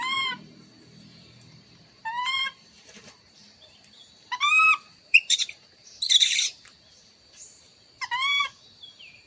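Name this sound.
monkey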